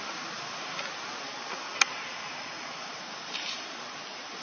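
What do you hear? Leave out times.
Steady high-pitched drone of insects.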